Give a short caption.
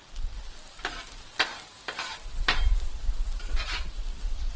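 Metal spatula scraping and clacking on a Blackstone steel griddle top as sliced steak and onions are chopped and turned, about a dozen irregular strikes over a steady frying sizzle.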